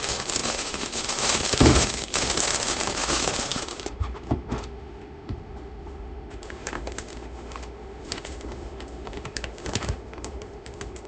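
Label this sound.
knife and plastic bag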